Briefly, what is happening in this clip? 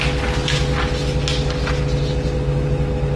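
A steady low hum.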